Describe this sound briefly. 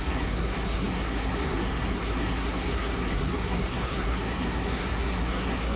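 ZF Ecomat IV 6HP504C automatic gearbox of a Scania K230UB bus whining up through an open floor hatch, over the deep drone of the Scania DC09 9.3-litre engine under way.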